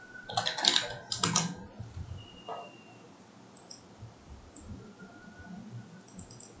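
A quick run of computer keyboard keystrokes about half a second in, followed by a few scattered faint mouse clicks.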